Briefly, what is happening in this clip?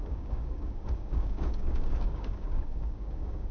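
Car being driven: a steady low road-and-engine rumble.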